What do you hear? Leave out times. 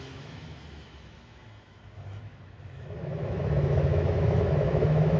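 Competition pulling tractor's engine running flat out as a John Deere tractor drags the weight-transfer sled.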